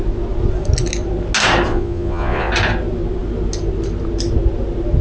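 Handling sounds on a Kumtel electric oven's casing as its control knobs are fitted back on: a few light clicks, one sharp knock about one and a half seconds in, a short rubbing sound, then a few more faint clicks.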